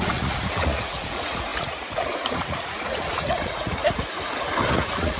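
Legs wading and splashing through shallow, flowing river water, with wind buffeting the microphone in a steady low rumble.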